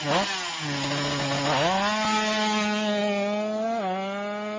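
Small engine of a stripped-down drag motorcycle revving in quick blips, then rising in pitch and holding a high, steady rev as the bike pulls away, with a short dip in pitch about four seconds in.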